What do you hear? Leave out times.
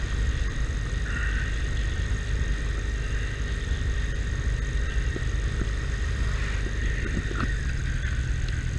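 Motorcycle running under way, a steady low rumble of engine and wind.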